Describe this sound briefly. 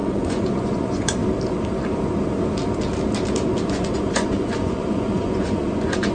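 Cat eating from a plastic food bowl.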